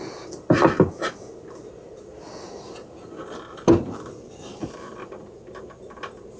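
Hands handling the end housing of a pool pump motor during reassembly: a short cluster of clunks and knocks about a second in, and one sharp knock about four seconds in.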